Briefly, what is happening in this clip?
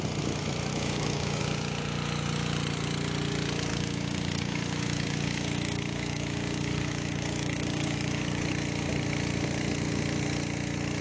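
Engine-driven water pump running steadily, with an even, unchanging hum while it pumps out a pond.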